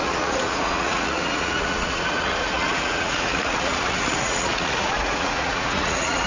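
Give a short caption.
Road traffic: heavy vehicles running, with a whine that rises slowly in pitch.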